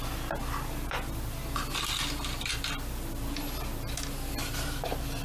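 Light handling noise of a wooden jewelry-box drawer being set onto its pivot dowel: two sharp wooden clicks about a second and a second in, then soft rubbing and small ticks, over a steady low hum.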